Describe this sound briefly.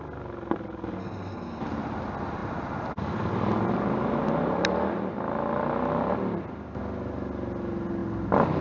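Yamaha Stryker's V-twin engine through a Vance & Hines Twin Slash Staggered exhaust, with freshly fitted header gaskets.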